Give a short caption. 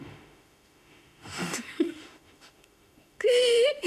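A person's voice in a few short bursts.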